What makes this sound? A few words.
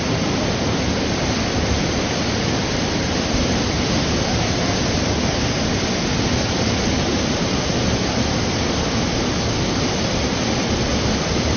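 river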